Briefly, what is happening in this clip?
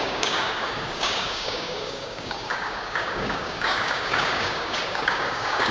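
Table tennis balls clicking and pinging on tables and bats at irregular intervals.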